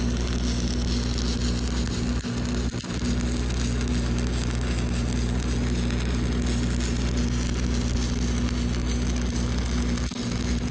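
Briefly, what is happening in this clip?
Stick welding with a 5/32 Lincoln Excalibur 7018 low-hydrogen rod at about 188 amps: the arc burns with a steady, unbroken crackle as the cap is run around the pipe, over a steady low hum.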